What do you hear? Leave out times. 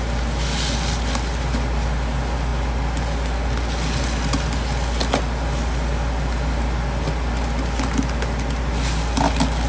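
Gloved hands squeezing and kneading a sponge loaded with thick detergent-powder paste, giving irregular wet squelches and sharp crackling pops, over a steady low hum.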